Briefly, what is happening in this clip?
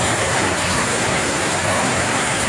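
Walnut hulling line running: conveyors, motors and walnuts moving through the machinery make a loud, steady rushing clatter with no let-up.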